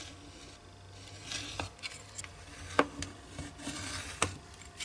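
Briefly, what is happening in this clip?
Snap-off utility knife scoring and cutting thin printed card along a metal ruler on a cutting mat, with scraping strokes and small clicks and taps. Louder crackling of stiff card in the later part as the cut box is creased and folded.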